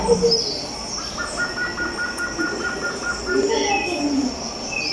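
Insects keep up a steady high whine while birds chirp. Early on there is a run of quick, even chirps, about four a second, and short scattered calls follow.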